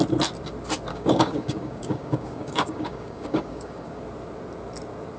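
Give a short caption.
Small clicks and taps of plastic and metal parts as a CD-ROM drive's laser pickup assembly is handled and taken apart on a table.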